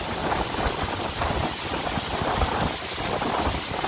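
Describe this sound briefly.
A tall waterfall crashing down rock ledges: a loud, even rush of falling water.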